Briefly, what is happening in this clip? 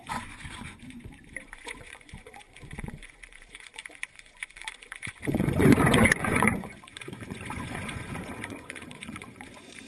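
Scuba diver's breathing heard underwater through a camera housing: exhaled bubbles rushing out in irregular surges.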